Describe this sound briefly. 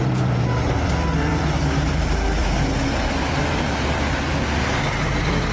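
Diesel engine of a cab-over semi-trailer truck running steadily as it drives past on a wet road, with tyre noise.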